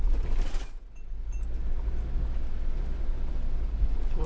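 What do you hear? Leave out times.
Steady low rumble of a camper van's engine and tyres on a wet road, heard from inside the cab.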